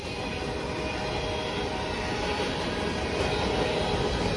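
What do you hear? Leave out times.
A CSX freight train's GE diesel locomotives (ES40DC and ES44AH) sound the air horn in several blasts for the grade crossing.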